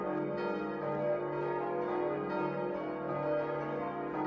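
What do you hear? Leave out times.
The church bells of the Liebfrauenkirche in Ravensburg ringing together in a full peal, many strikes overlapping in a steady, unbroken stream of ringing tones.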